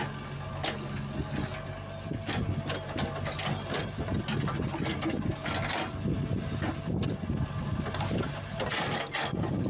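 Sumitomo excavator's diesel engine running under load with a steady whine over it, while the bucket scrapes and knocks against rock and mud in the trench with many sharp clanks.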